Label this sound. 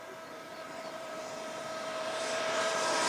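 electric motorcycle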